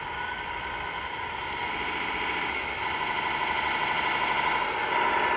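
Simulated diesel truck engine sound from a Tamiya MFC-01 sound unit's speaker, running as a 1/14 Tamiya Globe Liner RC semi drives across dirt, mixed with the truck's own drivetrain. It grows louder as the truck comes closer, loudest near the end.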